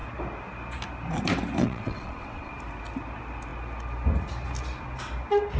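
Handling noise from a drone, its charging cable and its charging adapter: a few plastic clicks and knocks over a steady low hum, with a brief tone and a cluster of louder knocks near the end.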